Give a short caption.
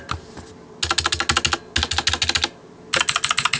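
Fast typing on a 1STPLAYER Firerose MK3 mechanical keyboard with Outemu Blue clicky switches.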